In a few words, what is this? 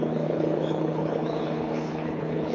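engine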